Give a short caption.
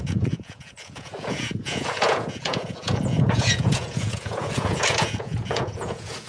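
Corrugated roof sheeting scraping and clattering against wooden rafters as it is pushed into place, with several sharp knocks.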